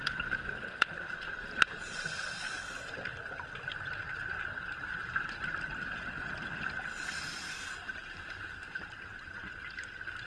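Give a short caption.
Scuba diver breathing underwater through a regulator.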